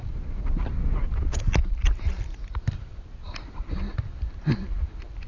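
A beach volleyball rally heard from a player's head-mounted camera: several sharp slaps of hands striking the ball and feet moving in sand, over wind rumbling on the microphone.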